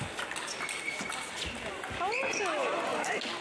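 Table tennis rally: a celluloid ball struck back and forth, a sharp click on bat or table roughly every half second. About two seconds in, a loud shout with a rising and falling pitch ends the rally.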